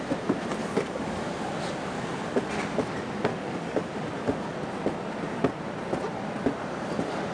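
Footsteps on a spiral staircase, short knocks about two a second, over a steady background rumble.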